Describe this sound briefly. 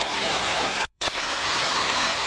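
Water jetting from a carved stone lion-head spout and splashing steadily into the pool.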